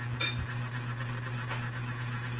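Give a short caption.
A steady low hum.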